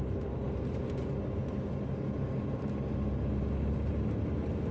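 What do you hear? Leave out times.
Caterpillar C13 diesel engine of a 2007 MCI D4500CL coach running while the bus is under way, heard from inside the passenger cabin.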